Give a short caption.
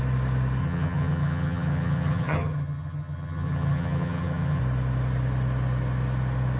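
Water-well drilling rig's engine running steadily with a deep, even hum.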